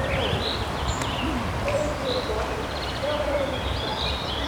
Kornik, arboretum at the castle - at the path through arboretum
bells from a nearby church. a faint shreds of megaphone voice carried by the wind from a great distance. birds chirping away.
Kórnik, Poland, 4 May 2014